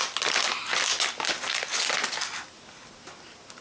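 Crinkling of a plastic potato-chip bag (Koikeya Karamucho) as it is pulled open and handled: a quick run of rustles that stops about two and a half seconds in, followed by a few faint clicks.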